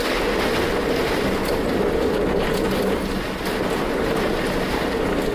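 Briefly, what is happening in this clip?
Rainstorm sound recorded on an iPhone 6s: rain and wind making a steady, loud hiss.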